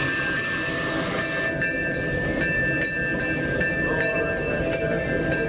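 Disneyland Railroad steam locomotive running, heard from inside its cab: a steady hiss and high whine with a run of regular knocks about three a second from about two seconds in.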